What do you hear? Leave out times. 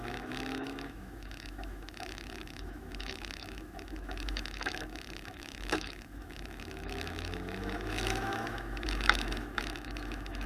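Freshly rebuilt Nissan VG33E V6 in an S12 200SX race car, heard from inside the stripped cabin, pulling away down the street.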